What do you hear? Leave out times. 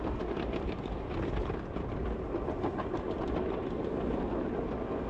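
Ride-on miniature railway train running along the track: a steady rumble of wheels on rail with scattered clicks over the rail joints.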